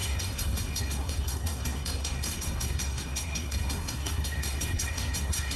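Diesel freight locomotives passing, their engines giving a steady low drone and hum, with a rapid, even high ticking over it. The sound cuts off suddenly near the end.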